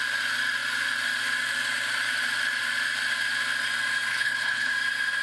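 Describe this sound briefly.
Electric espresso grinder running, grinding coffee straight into a portafilter.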